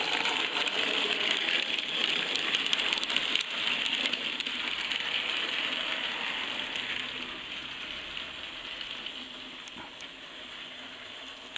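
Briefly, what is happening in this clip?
H0-scale model steam locomotive and van running along the track, a steady whirring rush of motor and wheels on rail.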